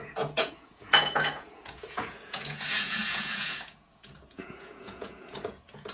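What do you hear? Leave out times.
Clicks and knocks of metal angle being handled and lined up on the milling machine table.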